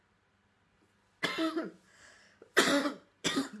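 A woman coughing, a run of about four short coughs starting about one and a half seconds in.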